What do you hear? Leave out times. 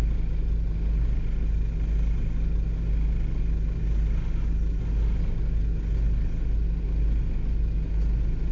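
Boat engine idling, a loud steady low drone heard inside the cabin.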